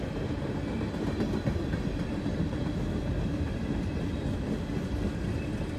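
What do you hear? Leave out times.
Covered hopper cars of a freight grain train rolling past, their steel wheels on the rails making a loud, steady rumble.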